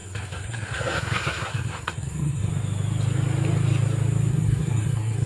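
Bamboo poles knocking lightly, with leaves rustling, as a bamboo pole is handled and set on a bamboo frame. A low steady engine drone sets in about two seconds in and grows louder.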